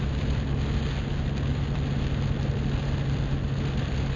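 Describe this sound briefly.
Heavy rain hitting a moving car and tyres hissing through standing water on the road, heard from inside the cabin, over a steady low engine hum.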